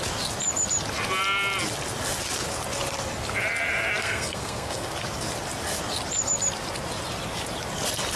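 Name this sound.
lamb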